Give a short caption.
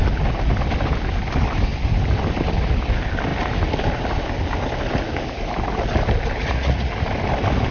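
Wind buffeting the microphone and mountain-bike tyres running over a rough dirt trail on a fast descent, with scattered knocks and rattles from the bike.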